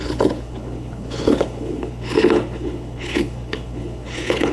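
Scissors cutting through a cable-knit sweater: about five separate snips, roughly a second apart.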